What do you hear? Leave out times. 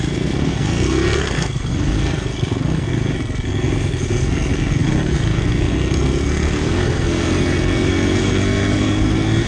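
Single-cylinder four-stroke Honda dirt bike engine heard up close from the rider, repeatedly revving up and easing off as it is ridden.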